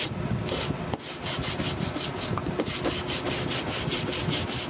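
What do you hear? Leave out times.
A hand sanding block with a fresh sanding sheet rubbing in quick, repeated strokes over a painted chipboard box lid, with a few short pauses. It is sanding back antiquing cream to distress the finish.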